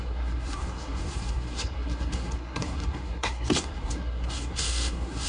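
Cardboard mailing tube holding window tint film being handled and opened: light rustling and scraping as the tube is twisted and pulled apart, with two sharp clicks close together about three and a half seconds in.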